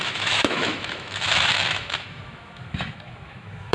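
Fireworks display: four sharp bangs of shells bursting overhead, with a dense crackle of sparks between them, thickest in the first couple of seconds.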